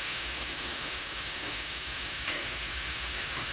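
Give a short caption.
Pieces of fish sizzling in hot oil in a nonstick wok, stirred and turned with a plastic spatula that scrapes and taps against the pan now and then.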